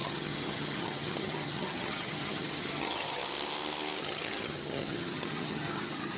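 Several 500cc single-cylinder speedway motorcycles racing flat out around a dirt oval, their engines a loud buzz whose pitch rises and falls as the bikes pass through the turn.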